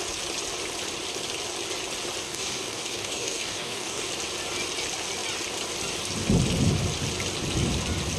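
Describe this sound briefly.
Heavy rain pouring steadily onto corrugated roofs.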